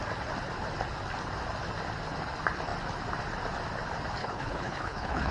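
Steady low rushing outdoor background noise with a few faint clicks; a low rumble swells briefly near the end.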